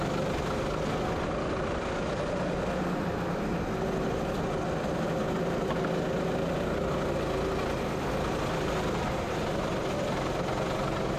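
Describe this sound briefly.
Onboard sound of a 16 bhp rental go-kart's engine running as the kart is driven around the track.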